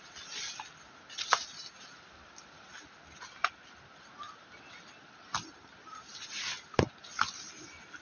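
Footsteps through forest undergrowth: irregular crunches and snaps of leaf litter and twigs underfoot, with leaves brushing past. The loudest crunch comes near the end.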